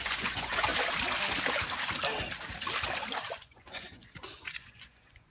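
Water splashing in a small inflatable paddling pool as a toddler slaps the surface with his hands, a dense patter of splashes that dies away after about three and a half seconds, leaving only a few faint drips and sloshes.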